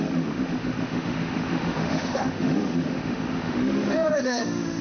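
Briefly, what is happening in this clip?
Motorcycle engines running and being revved, the pitch rising and falling repeatedly.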